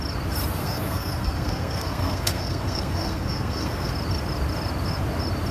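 A cricket chirping steadily, about three chirps a second, over a low steady rumble, with one sharp click about two and a half seconds in.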